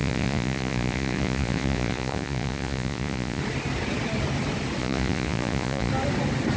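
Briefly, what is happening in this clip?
Beach ambience: small waves washing on the shore and wind buffeting the microphone, with faint voices of people around.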